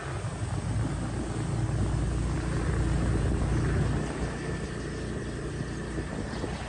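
Steady low rumble of a moving vehicle's engine and tyres on the road. A faint steady high tone joins about halfway through.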